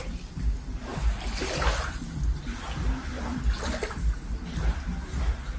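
Lake water lapping and splashing against moored boats in small irregular splashes.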